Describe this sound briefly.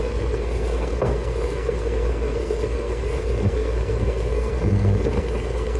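Chopped onions and meat sizzling as they fry in a steel pot, stirred now and then with a wooden spoon. The steady sizzle carries a few light clicks.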